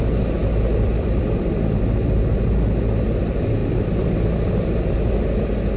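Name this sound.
aircraft engine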